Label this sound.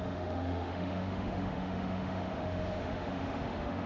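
crane engine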